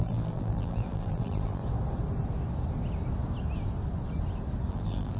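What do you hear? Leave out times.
A steady, loud rushing noise, like wind on the microphone or a running fan, with faint short high chirps scattered through it.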